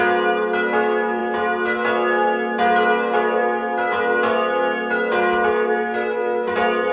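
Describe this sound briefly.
Church bells cast by Ulrich & Weule of Apolda, swinging and ringing together in a continuous peal that calls to a church service.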